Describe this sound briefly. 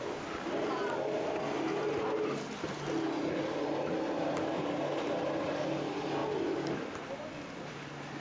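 Indistinct people's voices.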